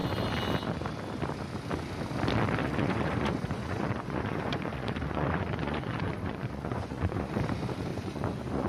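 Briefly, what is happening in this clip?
Wind buffeting the microphone on a moving motorbike, over the rush of surrounding road traffic.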